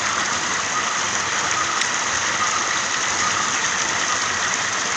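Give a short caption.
Steady hiss of water in a small canal, with water splashing in and, in this rainy scene, possibly rain on the surface.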